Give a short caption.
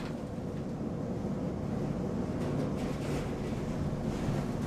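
Crushed ice pouring out of an overhead metal ice chute into plastic bins and a boat's hold: a dense, steady rattling hiss, with a low machine hum underneath.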